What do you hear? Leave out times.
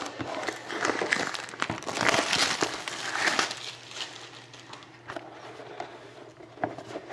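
Plastic wrapping and a cardboard trading-card box being torn open and handled: irregular crinkling and rustling in stretches, with sharp clicks now and then.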